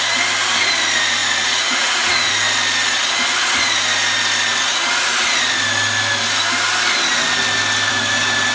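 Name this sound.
hole saw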